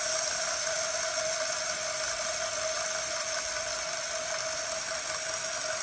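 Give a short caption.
Fidget spinner spinning steadily with a constant whirring hum, holding one pitch throughout.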